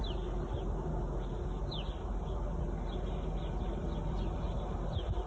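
A few faint high bird chirps, each a quick falling note, scattered over steady low outdoor background noise, with a couple of low thumps near the end.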